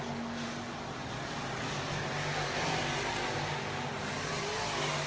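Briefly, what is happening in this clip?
Several dirt-track race cars' engines running together on the oval, a loud, continuous engine din.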